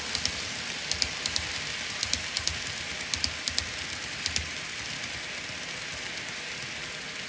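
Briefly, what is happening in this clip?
N scale model train, an Amtrak-liveried diesel locomotive pulling passenger cars, running along the layout track.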